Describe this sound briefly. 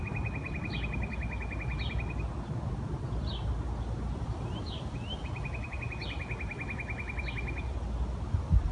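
Small birds chirping.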